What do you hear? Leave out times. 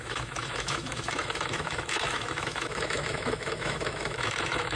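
Hand-cranked plastic circular knitting machine running, its needles clattering in a fast, steady stream of clicks.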